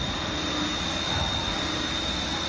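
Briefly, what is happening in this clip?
Spindle of a 1995 Fadal VMC 4020A CNC vertical mill running up to speed.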